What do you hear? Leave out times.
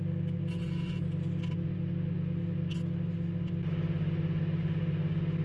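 Microwave oven running with a loud, steady hum while heating an aerosol deodorant can. A few sharp clicks come first.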